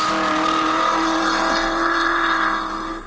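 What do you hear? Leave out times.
Drift car sliding past sideways: its engine is revved high and held steady while the tyres screech.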